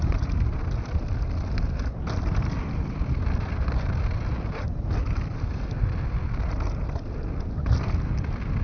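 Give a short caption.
YT Tues downhill mountain bike riding fast down a rough trail: continuous tyre and rolling noise with frequent knocks and rattles from the bike. Steady wind rush buffets the GoPro's microphone throughout.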